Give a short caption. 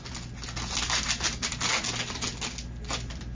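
Foil wrapper of a trading-card pack being torn open and crinkled, a run of rustling bursts.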